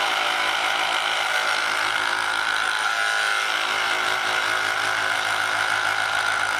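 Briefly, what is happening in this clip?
Handheld percussion massage gun running steadily with its head pressed into the muscles of the upper back, giving a continuous motor buzz.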